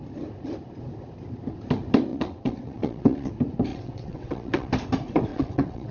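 Concrete being mixed by hand in a wheelbarrow: a hoe scraping and knocking against the pan in quick, irregular strokes, louder from about one and a half seconds in.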